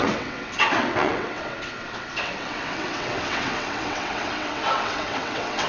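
Otis Gen2 lift: the two-speed sliding doors shut with a knock at the start and another just under a second in, then the car runs down quietly, a faint steady hiss with a few light ticks.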